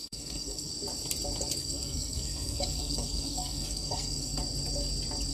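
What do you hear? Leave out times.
A steady, high-pitched insect chorus, two unbroken tones held together, over a low rumble.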